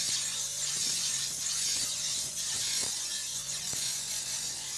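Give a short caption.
Sickle blade being ground on a spinning motor-driven grinding wheel: a steady gritty hiss of steel on the abrasive wheel over the motor's hum.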